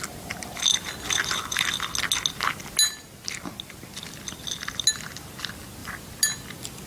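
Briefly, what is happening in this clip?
Toy poodle chewing and crunching dog food.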